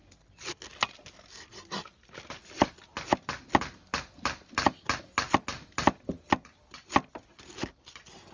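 Steel cleaver chopping cabbage into shreds on a wooden chopping board: a fast, slightly uneven run of sharp knocks, about three a second.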